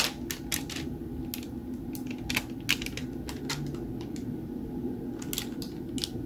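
Parchment paper in a baking tray crinkling and crackling in short, scattered clicks as it is handled and melted chocolate is poured onto it, over a low steady hum.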